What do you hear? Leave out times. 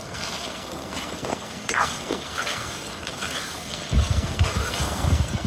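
Onions, tomato and spices sizzling softly in oil in a black two-handled kadai, stirred with a steel ladle that now and then clinks and scrapes against the pan.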